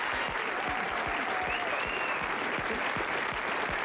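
Studio audience applauding steadily, with dense hand claps.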